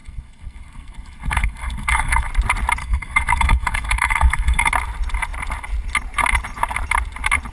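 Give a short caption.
Mountain bike jolting down a rough, rocky dirt trail.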